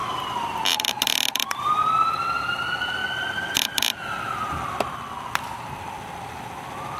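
A siren wailing, its pitch sliding slowly down, up and down again. About half a second in comes a cluster of loud, sharp clatters, then two more sharp cracks about three and a half seconds in, with a few lighter clicks after.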